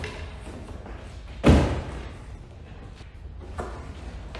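Taut plastic pallet strapping being cut and snapping free with a sharp slap about two seconds in, followed by the rustle and knock of a large cardboard box being handled.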